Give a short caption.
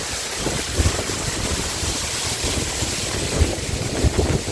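Mountain waterfall rushing steadily down rock, with gusts of wind buffeting the microphone.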